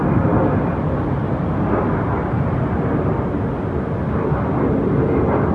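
Steady low rumble of distant city ambience heard from high up, with no distinct events standing out.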